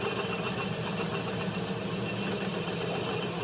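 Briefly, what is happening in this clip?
Metal lathe running, spinning a welded truck drive shaft tube.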